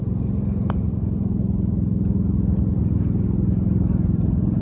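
Steady low drone of an idling engine from the turf-maintenance vehicles parked beside the green, with a single light click about a second in as a putter strikes a golf ball.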